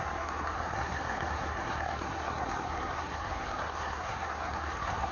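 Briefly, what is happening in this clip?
1995 Dodge Ram 3500's Cummins 5.9 12-valve inline-six turbodiesel idling steadily.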